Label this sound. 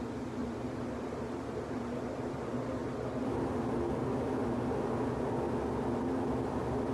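room hum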